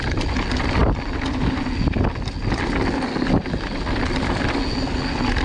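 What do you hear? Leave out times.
Mountain bike descending a dirt singletrack: a steady rush of air and tyre noise, with frequent short rattles and knocks as the bike runs over rough ground. A steady buzz runs underneath.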